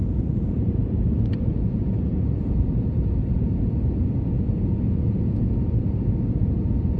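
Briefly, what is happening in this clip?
Jet airliner cabin noise on approach, heard from a window seat: a steady low rumble of engines and airflow with a faint even hum.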